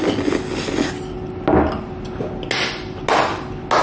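Noodles slurped in at the start, then four sharp hand claps at uneven intervals from a little under two seconds in.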